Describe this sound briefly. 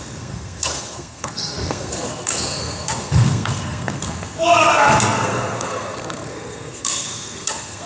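Sports shoes on a wooden hall floor during badminton footwork drills: repeated thuds of landing steps and lunges, mixed with many short high squeaks of rubber soles.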